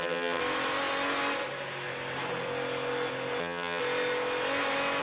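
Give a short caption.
Ferrari 550 Maranello GT1 race car's V12 engine at full throttle, heard from inside the cockpit. It climbs in pitch and drops sharply several times as the car shifts gear.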